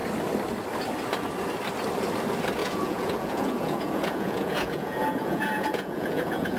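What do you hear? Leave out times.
Narrow-gauge train of carriages behind a small steam locomotive rolling past close by, wheels clattering over the rail joints, with a few brief wheel squeals on the curve.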